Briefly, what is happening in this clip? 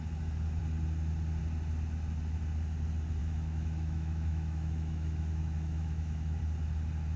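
Cessna 152's four-cylinder Lycoming engine and propeller droning steadily in flight, heard from under a pilot's headset ear cup.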